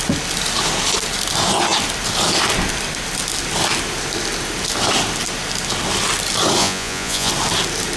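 Hands rubbing and raking couscous grains in a wooden bowl, breaking up lumps: a gritty rustle in irregular swishes about once a second.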